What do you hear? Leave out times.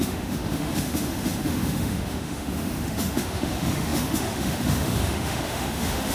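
Freight train of autorack cars rolling slowly past: a steady rumble of steel wheels on the rails, with clicks from the wheels.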